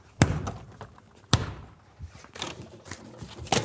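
Things being rummaged through and set down hard behind a bar counter: two sharp bangs about half a second and one and a half seconds in, then smaller knocks and clatter, with another loud knock near the end.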